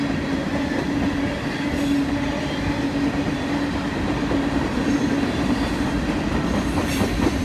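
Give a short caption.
Freight train of hopper, gondola and tank cars rolling past close by: a steady noise of steel wheels on rail.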